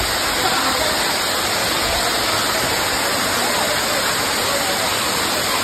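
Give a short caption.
Waterfall, water cascading down stepped rock ledges with a steady, even rush.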